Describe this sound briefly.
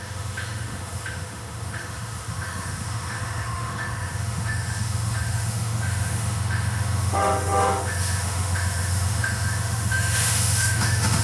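An approaching diesel freight train, led by several locomotives: a low engine rumble that grows steadily louder as it nears. The locomotive's chime horn sounds three blasts.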